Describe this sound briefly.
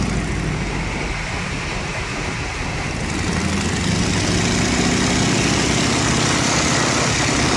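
Boeing Stearman biplane's radial engine and propeller running steadily in flight, heard from the open cockpit with wind rush.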